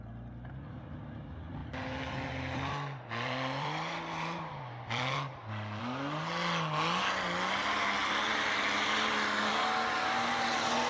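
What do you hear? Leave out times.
Jeep Cherokee's 4.0-litre straight-six revving hard under load while its tyres spin in snow.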